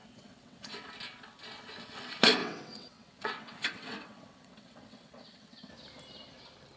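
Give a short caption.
Outdoor ambience with birds.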